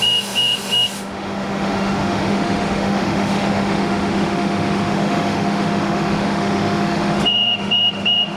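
Transit bus idling with a steady hum while its high warning beeper sounds about three times a second. The beeping runs for about two seconds, stops, and starts again near the end. This is the alert that sounds as the driver readies the rear wheelchair ramp.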